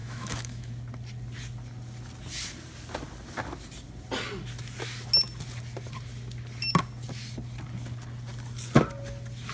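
Goods being rung up at a store checkout counter: a barcode scanner beeps twice around the middle, amid knocks and rustles of items handled and set down on the counter, with a louder knock near the end. A steady low hum sits under it all.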